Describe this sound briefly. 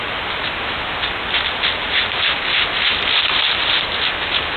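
A wolf's footsteps on frosty ground litter.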